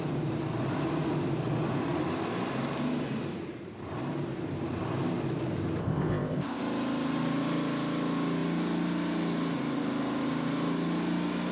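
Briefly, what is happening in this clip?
Detroit Diesel 12V71TA, a turbocharged two-stroke V12 diesel, running on a test stand. Its speed rises and falls several times.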